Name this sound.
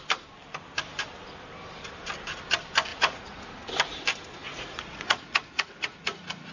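metal tapping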